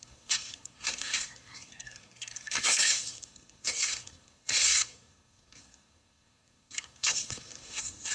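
A stick scraping and poking through dry leaves and soil: irregular crunching scrapes about once a second, with a silent pause in the middle followed by a couple of sharp clicks.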